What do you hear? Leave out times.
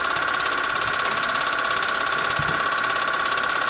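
Home-movie film projector running: a steady mechanical whir with a constant high whine.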